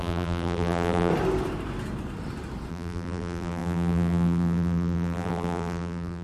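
Street traffic ambience: cars passing, the noise swelling and fading, with a vehicle's engine hum rising about three and a half seconds in.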